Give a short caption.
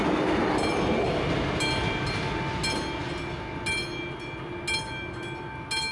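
A classic level-crossing warning bell ringing in a steady rhythm of repeated strokes.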